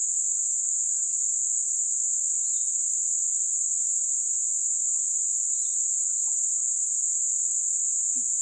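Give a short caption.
Steady, high-pitched insect chorus, unbroken throughout.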